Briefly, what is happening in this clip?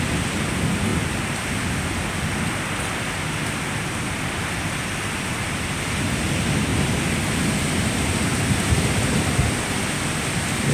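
Steady rain in a thunderstorm, an even hiss throughout.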